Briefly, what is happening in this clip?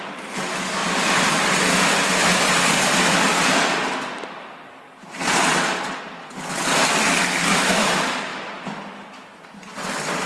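Homemade tracked robot crawler's drive running with a loud, fast mechanical whir as it moves on its tracks, dying down and surging back up several times as it stops and starts.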